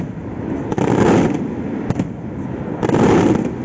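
Fireworks shells bursting overhead: two heavy booms that spread and echo for about half a second, one about a second in and one about three seconds in, with sharper single cracks in between.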